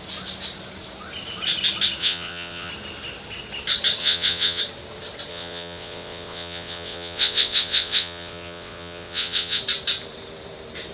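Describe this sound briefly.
Evening insect chorus.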